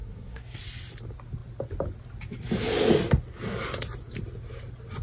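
Clear plastic binder pages rustling and sliding as a ring binder full of photocards is opened and its pages are handled, louder about two and a half seconds in with a sharp click, and a few soft clicks elsewhere.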